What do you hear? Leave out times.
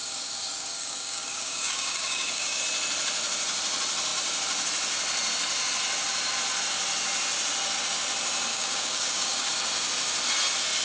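Wood-Mizer band sawmill running and its band blade sawing along a log that has nails in it. The blade is dishing in the cut. The saw runs steadily.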